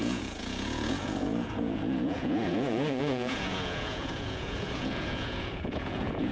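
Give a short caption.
2024 KTM 300 XC's two-stroke single-cylinder engine revving up and down as the dirt bike is ridden, its pitch rising and falling with the throttle.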